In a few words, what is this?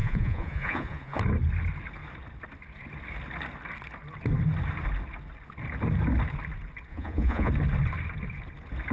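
canoe paddling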